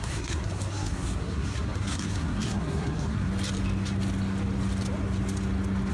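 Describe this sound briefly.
A steady mechanical hum on one low, unchanging pitch, with a rumble beneath it and a few faint scattered clicks.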